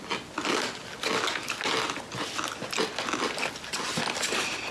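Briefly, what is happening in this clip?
Crunching and chewing of Bare baked barbecue-flavoured sweet potato chips, an irregular run of small crisp crunches.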